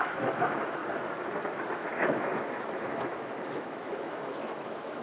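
A thunderclap starts suddenly with a crackle, has a second loud crack about one and a half seconds in, then rumbles and slowly fades. Steady rain falls throughout.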